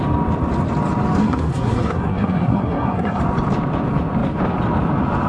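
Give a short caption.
Coal-mine tour car running on its rails.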